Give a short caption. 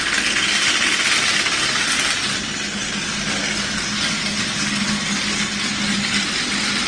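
Battery-powered Plarail C61 20 toy steam locomotive's small motor and gearbox whirring as it runs laps on plastic track, with the wheels rattling over the track joints.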